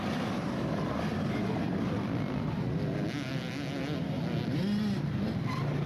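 Several enduro dirt bike engines running at once, their pitches wavering as riders work the throttle through a tight corner, with one bike revving up and back down about four and a half seconds in.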